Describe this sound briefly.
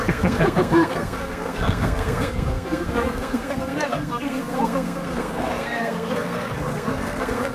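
Flying insects buzzing close by, their pitch wavering as they move around.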